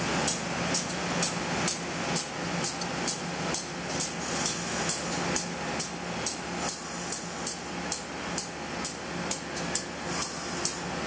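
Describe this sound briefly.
KAI CC201 diesel-electric locomotive's engine running with a steady low hum as the locomotive moves slowly during shunting.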